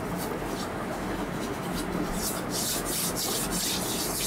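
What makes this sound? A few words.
clothing rustle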